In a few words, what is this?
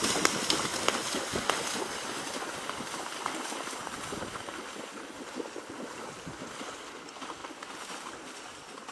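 horse hooves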